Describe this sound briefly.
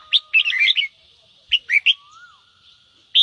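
Red-whiskered bulbuls giving the harsh 'ché' chatter, a fast stream of short, sharp chirps in bursts with brief pauses. A few short rattling noises come in among the calls.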